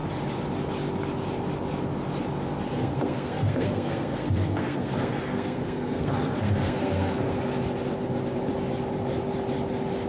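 Whiteboard duster rubbing across a whiteboard in repeated wiping strokes as the board is erased, with a few soft knocks against the board.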